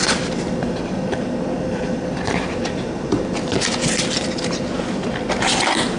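Magic: The Gathering trading cards being moved one at a time through a small stack held in the hands: faint, scattered soft clicks and slides of card on card, with quiet between and a slightly stronger rustle near the end.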